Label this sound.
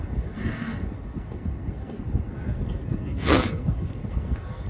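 horse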